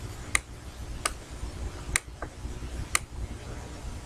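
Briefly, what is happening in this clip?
A computer mouse clicking now and then, about half a dozen sharp clicks and a few softer ones at uneven intervals, over a low steady rumble of room noise.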